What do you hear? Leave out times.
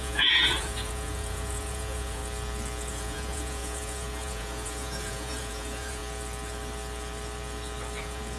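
Steady electrical mains hum with a buzz of many even overtones.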